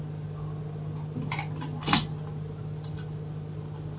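A few short clicks and scrapes, about a second and a half to two seconds in, from hands handling the plastic intercom door panel and its wires, over a steady low electrical hum.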